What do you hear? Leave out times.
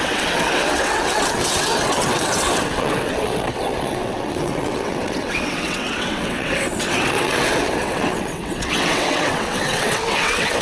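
Traxxas Maxx V2 RC monster truck's brushless motor whining in faint rises and falls as it drives well off in the distance, over a steady hiss.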